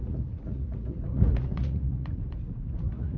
Funikularea, Gipuzkoa, Espagne - Funikularea 01
finicular
Captation ZOOMH6
28 May, 14:25